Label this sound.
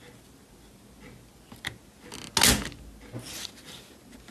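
desoldering pump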